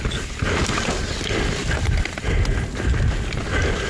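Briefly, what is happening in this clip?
Mountain bike ridden down a rough enduro trail: tyres rolling over dirt and rocks, with the bike rattling and knocking.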